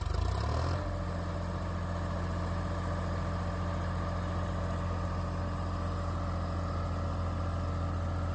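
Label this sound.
tractor engine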